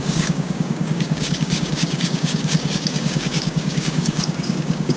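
Soft, irregular rustling and scratching from nitrile-gloved hands handling a felt polishing disc and a small metal rod, over a low steady hum.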